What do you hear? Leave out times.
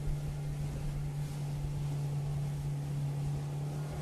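Speedboat engine running steadily at a constant pitch, with the rush of water and wind.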